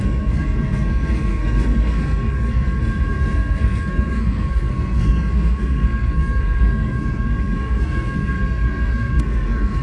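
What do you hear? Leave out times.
Freight train cars rolling through a grade crossing: a steady low rumble of wheels on rail.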